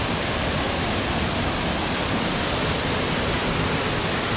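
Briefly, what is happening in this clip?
Waterfall's falling water, a steady, even rush with no change in level.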